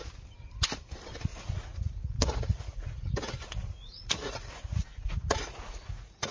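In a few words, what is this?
digging tool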